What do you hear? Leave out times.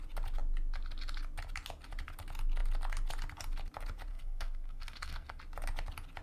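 Continuous typing on a Matrix ME custom keyboard fitted with an EC kit: electro-capacitive, Topre-style switches with 45 g BKE tactile domes under lubed sliders, an FR4 plate and a foam-damped case. The keystrokes come in a dense, uneven stream with a few brief pauses.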